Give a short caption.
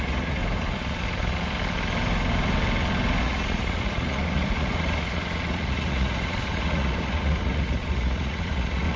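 Wheel loader's diesel engine running steadily while it works a vacuum lifter to lay concrete road plates.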